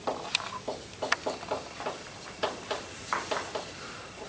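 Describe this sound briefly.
Dry-erase marker squeaking across a whiteboard as words are written: a faint, quick, uneven series of short squeaky strokes.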